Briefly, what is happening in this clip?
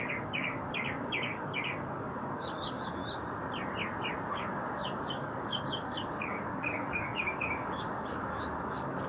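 Northern mockingbird singing a long, continuous string of varied high phrases, many notes repeated several times in quick succession before it switches to the next, over a steady background hiss.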